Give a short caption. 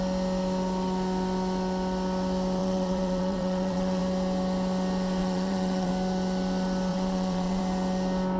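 Compressed-air paint spray gun hissing as it sprays a car body, over the steady hum of the paint booth's ventilation.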